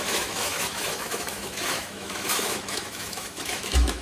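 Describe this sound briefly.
Sugar poured from a bag into a glass, a patter of grains with rustling of the bag.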